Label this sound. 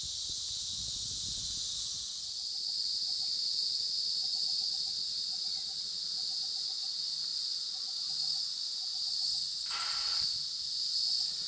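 insects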